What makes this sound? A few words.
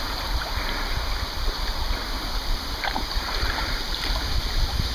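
dog splashing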